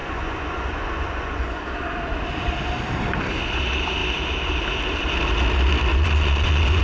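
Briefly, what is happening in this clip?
Wind noise from the airflow of a paraglider in flight, rushing and buffeting over the camera's microphone.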